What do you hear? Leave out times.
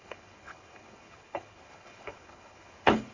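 Footsteps on the railway track.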